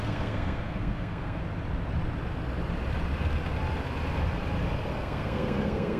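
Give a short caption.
Range Rover Sport SVR's supercharged V8 idling steadily, heard close to its quad exhaust tips.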